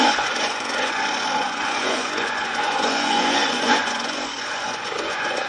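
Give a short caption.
Several dirt bike engines, the nearest being the camera bike's own, revving up and down in short bursts under load on a steep rocky hill climb.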